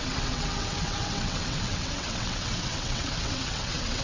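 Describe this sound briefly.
Fountain jets splashing steadily into a shallow pond, with city traffic running in the background.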